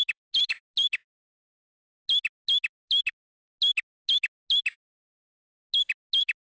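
Male red-headed prenjak, a tailorbird, singing loud, sharp notes in quick groups of three or four, each note dropping in pitch. There is a group about every second and a half, four times.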